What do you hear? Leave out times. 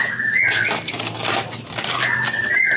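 A knife cutting a head of cabbage, with crisp cuts and rustling leaves.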